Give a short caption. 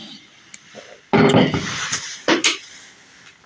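A glass beer mug being handled on a wooden table.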